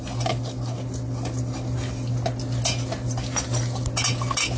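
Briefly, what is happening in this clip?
Jindo puppies scrambling about and climbing over a low wooden board, making scattered light clicks and taps, irregular and now and then louder, over a steady low hum.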